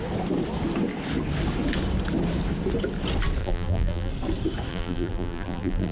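Small boat under way: its outboard motor runs while water rushes and slaps against the hull, with wind buffeting the microphone.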